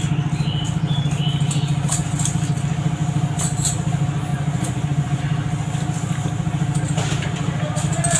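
Steady low machine hum with a rapid flutter, like a small motor running, with three light clicks about one and a half, three and a half and eight seconds in.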